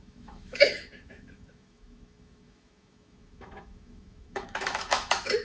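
Light clicks and taps of an eyeshadow palette and makeup brush being handled: one sharp click about half a second in, then a quick run of clicks in the last two seconds.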